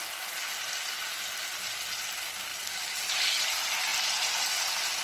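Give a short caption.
Batter-coated tapioca balls deep-frying in hot oil.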